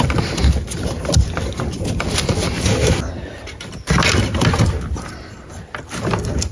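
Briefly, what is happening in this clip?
Wires and plastic connectors of a car's wiring harness being handled under the dashboard: scattered small clicks and rustles.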